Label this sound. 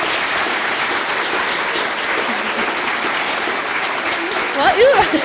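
audience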